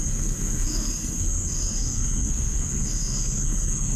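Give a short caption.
Insects droning steadily at a high pitch, with a dozen or so short, higher chirps spaced irregularly, over a low background hiss.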